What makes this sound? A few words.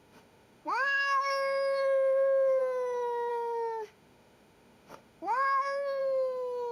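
cat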